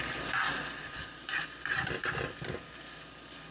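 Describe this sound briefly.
Sliced frankfurter rounds sizzling in a nonstick frying pan while a spatula stirs them, scraping and knocking against the pan.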